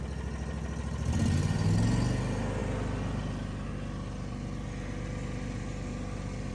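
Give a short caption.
Bandit SG-40 stump grinder's gas engine running steadily.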